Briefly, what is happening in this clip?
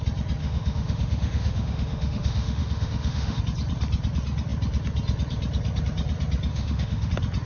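Egg batter sizzling faintly in hot ghee on an iron tawa, under a louder steady low rumble with a fast even pulse, like a motor running nearby.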